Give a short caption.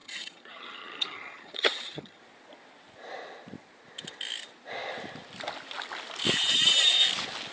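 Fly reel's click-and-pawl ratchet buzzing in short, irregular spells as a hooked salmon is played.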